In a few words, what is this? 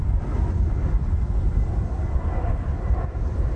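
wind and jet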